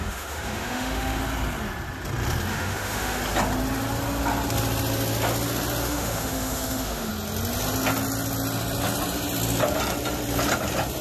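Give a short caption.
Genie GTH-5519 telehandler's diesel engine running, its note dipping and recovering several times as it works under load.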